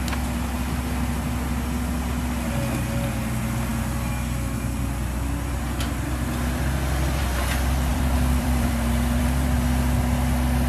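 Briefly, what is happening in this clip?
Caterpillar E120B excavator's diesel engine running steadily as it digs and dumps mud.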